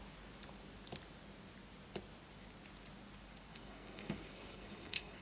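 Lock-picking tools working inside a small brass pin-tumbler padlock: faint, irregular metallic clicks and ticks from the pick against the pins and the tension wrench in the keyway, with a sharper click about four and a half seconds in.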